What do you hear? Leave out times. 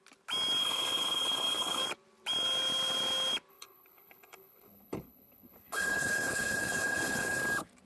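Cordless drill spinning a small steel scissor screw held in its chuck against sandpaper, run in four short bursts with near silence between. Each burst is a steady motor whine over a gritty hiss, higher-pitched in the first two bursts and lower in the last two.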